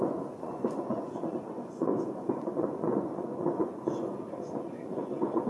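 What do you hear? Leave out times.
Many distant fireworks going off together, heard as a continuous crackling rumble of bangs running into one another, with sharper reports standing out now and then.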